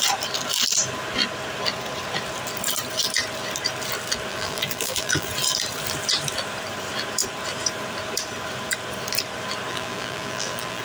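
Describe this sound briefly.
Close-up mouth sounds of someone chewing crunchy raw vegetables.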